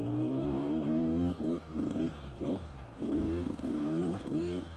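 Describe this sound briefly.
KTM 150 XC-W single-cylinder two-stroke engine revving in repeated bursts under throttle, each one climbing in pitch and dropping back between shifts and throttle lifts.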